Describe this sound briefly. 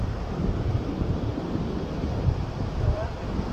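Ocean surf with wind buffeting the microphone.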